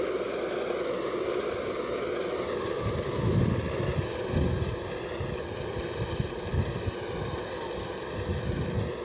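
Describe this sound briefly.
Case IH Puma 225 tractor's six-cylinder diesel engine running steadily under load while pulling a planter across soil. It is quieter with a wavering pitch and a few low thumps in the first part.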